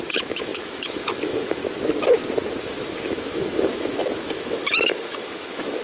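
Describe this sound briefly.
Kayak paddling on open water: irregular light splashes and drips from paddle strokes.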